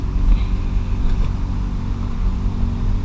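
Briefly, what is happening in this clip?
Steady low rumble of wind on the camera microphone, with a few faint clicks from a spinning reel being handled.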